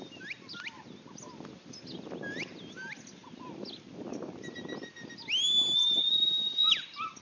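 Whistled herding commands to a cattle dog: short rising and falling whistles, a long steady whistle note held for over a second about five seconds in, then more quick rising-and-falling whistles near the end, over a low rustling.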